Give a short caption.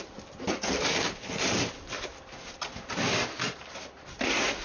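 Hand snow shovel with an orange plastic blade scraping along the paved path and scooping snow, stroke after stroke in an uneven rhythm.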